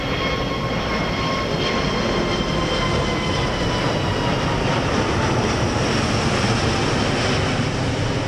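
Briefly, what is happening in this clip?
Airbus A380-800's four jet engines climbing out after takeoff and passing overhead: a loud rumble with whining tones that slowly fall in pitch.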